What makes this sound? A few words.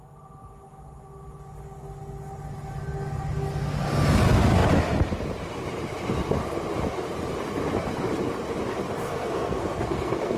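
freight train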